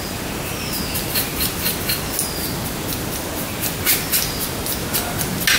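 Bristles of a small paintbrush flicking and scraping over a laptop's plastic chassis and vent grille: a string of faint, crisp ticks, more frequent in the second half, with the sharpest one about five and a half seconds in.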